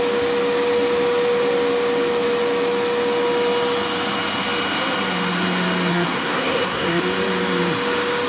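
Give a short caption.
Canister vacuum cleaner running steadily.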